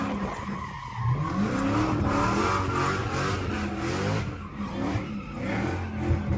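Dodge Charger's engine revving up and down over and over while its rear tires squeal and skid through a smoky drift, heard from inside the cabin.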